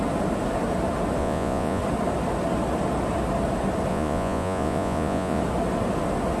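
Steady jet engine and airflow noise of a KC-135R Stratotanker in flight, heard from aboard the tanker: a constant rushing with a steady hum that does not change.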